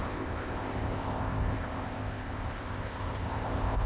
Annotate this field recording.
I'm not sure of the exact time and date of this recording; it was in October some time in 2002. It was one of those really sunny but really cold days. I had a minidisc player and a microphone borrowed from the radio department at University. I was mapping the sounds of the site where I had lived on a road protest in 1997, starting with this sound - the sound of the traffic that thundered over our heads when we slept beside the road in our thin tree houses and in our tents.